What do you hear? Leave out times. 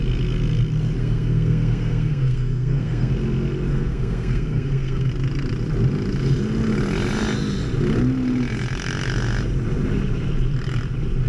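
ATV engine running steadily under load on a sandy trail ride, its pitch rising and falling repeatedly as the throttle is worked.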